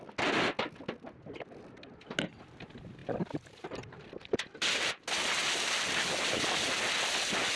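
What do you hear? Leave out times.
Hand ratchet and wrench working hose clamp bolts: scattered clicks and metal knocks.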